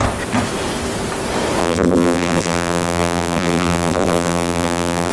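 Clicks and clunks of a dishwasher's door and fittings being handled: two sharp clicks at the start, a heavier clunk a couple of seconds later and a lighter one near the end, over a faint steady hum.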